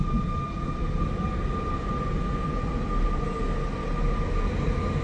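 Siemens Desiro ML (class 460) electric multiple unit running at speed, heard from inside with a window open: steady rumble of wheels on the track with a high steady whine that fades about four and a half seconds in.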